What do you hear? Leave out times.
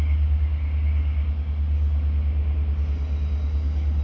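A steady low rumble on an open phone line.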